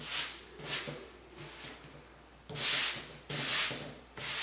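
Sanding sponge and cloth rubbing over a chalk-painted cabinet door in about six short scratchy strokes, the louder ones in the second half: the paint is being distressed back on the edges and corners.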